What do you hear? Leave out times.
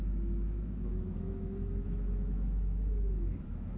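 City bus engine running, heard from inside the bus.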